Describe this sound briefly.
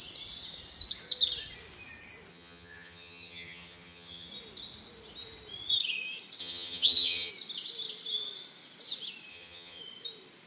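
Wild birds chirping and calling, with many short high notes and quick whistles, some sliding downward in pitch, scattered through the whole stretch.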